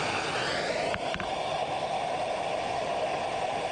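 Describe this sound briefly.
Gas hand torch burning with a steady loud hiss while its flame heats a casting flask.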